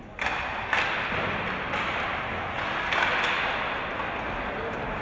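Ice hockey rink sounds during play: noise rises suddenly under half a second in, with a handful of sharp knocks scattered through it.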